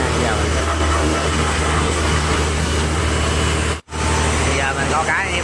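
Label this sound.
boat engine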